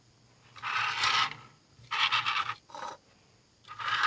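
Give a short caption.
Old paintbrush scrubbing thinned paint across the plastic body of an HO-scale flat car model in six scratchy strokes.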